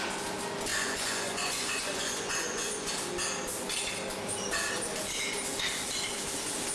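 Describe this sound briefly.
Many quick metallic clinks and knocks of small metal label moulds being handled on work tables, over a steady machine hum.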